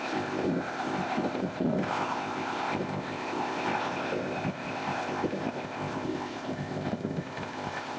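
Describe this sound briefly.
Massey Ferguson 50HX backhoe loader's diesel engine running steadily as the machine drives and turns.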